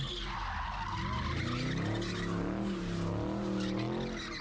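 A car doing donuts: its engine revs hard, rising and falling in pitch, while the tyres spin and screech on the asphalt.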